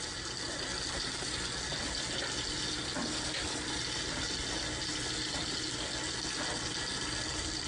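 Steady rushing kitchen background noise, with a few faint light clicks.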